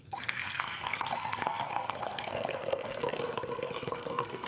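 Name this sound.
water pouring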